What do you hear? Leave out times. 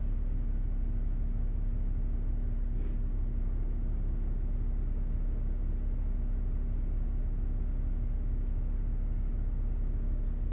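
Inside a London double-decker bus on the move: the steady low rumble of the drivetrain and road with a constant hum over it, and a faint click or two.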